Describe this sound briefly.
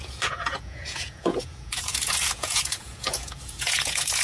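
Clear plastic wrapping crinkling and rustling as a wax-melting spoon wrapped in it is handled and drawn out of a burlap drawstring bag.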